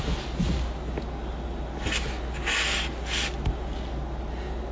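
A person's breath close to the phone's microphone: three short noisy puffs about two to three and a half seconds in, over a low steady hum.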